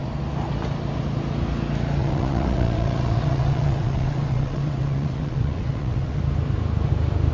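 A motor vehicle's engine running, a low steady hum that drops in pitch and grows louder toward the end.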